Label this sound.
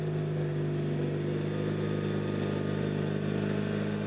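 riding mower engine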